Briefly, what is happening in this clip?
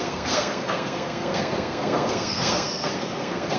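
1914 Richard Hornsby Stockport gas engine running slowly on one cylinder.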